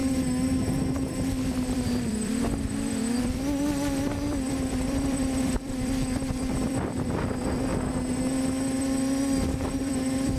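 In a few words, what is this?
quadcopter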